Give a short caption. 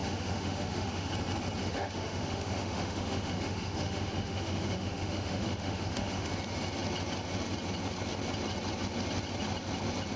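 1985 Oldsmobile Cutlass engine idling steadily, still cold from a start at about 10 degrees, with a fast even pulse.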